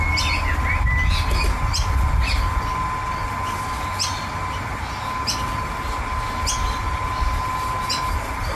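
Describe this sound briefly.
Dog bubble machine running with a steady high whine.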